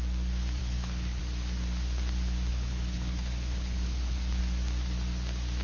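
Steady hiss and low hum of an old film soundtrack with no other sound, broken by a couple of faint clicks.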